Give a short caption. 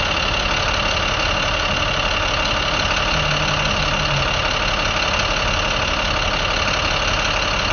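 A vehicle's engine running slowly, heard from inside the cabin.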